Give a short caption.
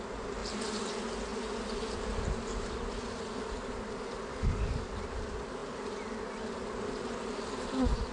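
Honeybees buzzing steadily in a steady hum around an opened hive as its frames are handled.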